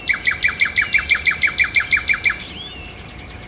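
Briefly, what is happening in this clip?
Common nightingale singing.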